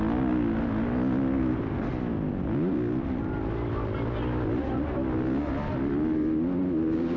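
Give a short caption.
MXGP 450cc four-stroke motocross bike's engine revving hard under race load, its pitch rising and falling over and over through throttle and gear changes, with rushing wind and dirt noise on a helmet-mounted camera.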